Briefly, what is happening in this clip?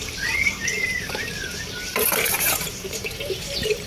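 A steel shovel scooping wet cattle dung and tipping it into a metal wheelbarrow.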